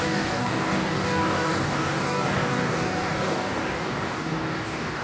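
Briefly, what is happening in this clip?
Hitachi Zaxis 350 high-reach demolition excavator's diesel engine and hydraulics running steadily.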